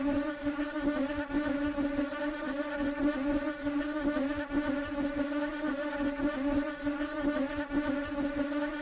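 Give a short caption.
Housefly buzzing: a steady, unbroken drone that wavers slightly in pitch.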